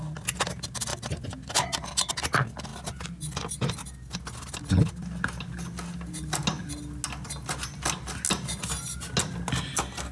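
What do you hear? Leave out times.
Irregular clicks, knocks and light metallic rattles of an electric insect killer's fluorescent tubes, plastic tube holders and wire-mesh grille being handled as a stuck tube is worked free.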